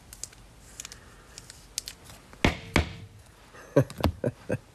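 Knocks and taps from handling trading cards and their plastic stands on a tabletop: light clicks at first, two sharp knocks about two and a half seconds in, then a quick run of softer knocks near the end.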